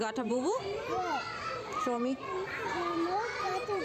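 A small girl talking in a high voice whose pitch swoops up and down.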